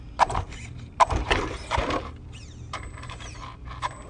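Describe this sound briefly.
Traxxas Stampede 4x4 VXL radio-controlled truck crawling over rocks: its tyres scrabble and its chassis clatters and scrapes on the stone in irregular bursts.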